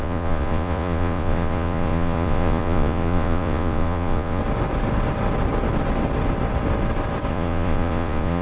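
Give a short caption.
Motorcycle cruising steadily on a highway: an even engine drone under a heavy rush of wind noise.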